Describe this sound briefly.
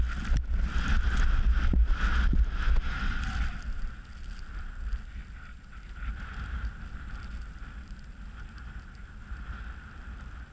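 Wind buffeting the camera microphone during a fast ski descent of a steep snow chute, with the skis scraping and chattering on the snow.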